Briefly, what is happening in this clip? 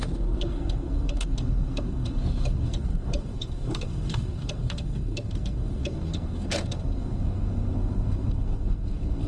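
Car driving on city streets, heard from inside the car: a steady low rumble of engine and road, with scattered short clicks and rattles.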